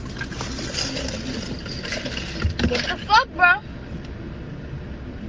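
Steady low rumble of a car's cabin. About three and a half seconds in, two short high-pitched vocal sounds from a young child, each rising and then falling in pitch.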